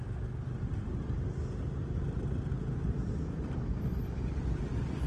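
Motor traffic: engine and road rumble growing steadily louder as a bus draws up close alongside.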